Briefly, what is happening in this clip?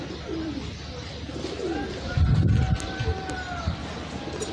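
Domestic pigeons cooing, with low wavering calls coming on and off.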